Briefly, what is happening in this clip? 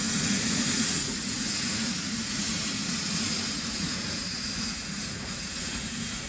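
Hunslet 0-4-0 saddle tank steam locomotive Maid Marian hissing steam as it pulls away with its train.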